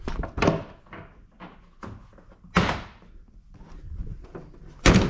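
Ford Bronco hood being lowered and slammed shut: a few lighter knocks, then one loud slam about five seconds in.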